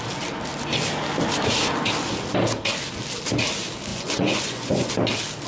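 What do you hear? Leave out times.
Hands kneading a soft dough in a wooden bowl: irregular soft thumps and squishes as the dough is pressed and folded against the bowl, with light rustling of flour and dough between them.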